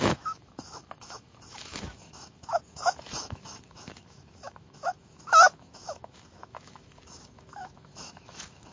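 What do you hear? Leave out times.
Rabbit making short, sharp clicking squeaks.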